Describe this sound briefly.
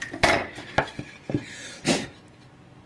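A few sharp wooden knocks and clatters as the sawn workpiece and tools are handled on the bench hook.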